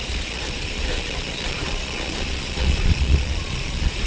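Rumbling wind noise on the microphone and tyre noise from a bicycle coasting fast over dry grass, towed by a dog with no pedalling; it grows a little louder about three seconds in.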